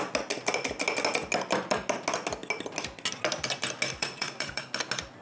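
An egg being beaten in a bowl: the utensil clinks quickly and evenly against the bowl, about seven strokes a second, and stops shortly before the end.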